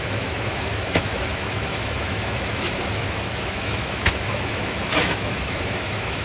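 Lumps of wet mud slapped by hand into a wooden brick mould: two sharp slaps, about a second in and about four seconds in, and a rougher, slightly longer sound a second after the second one, over a steady background hiss.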